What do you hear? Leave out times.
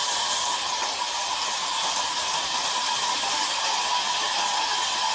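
Large sawmill band saw running steadily, its blade cutting through timber: an even hiss with a steady whine.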